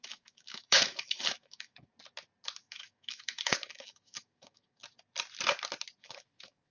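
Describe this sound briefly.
Foil-wrapped football trading-card packs being torn open and handled: bursts of crinkling and tearing wrapper mixed with many sharp clicks and snaps of cards and packs.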